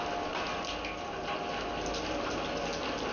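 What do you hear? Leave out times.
Rain falling on an open-topped steel drum.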